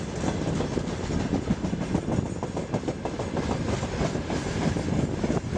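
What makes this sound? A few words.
freight train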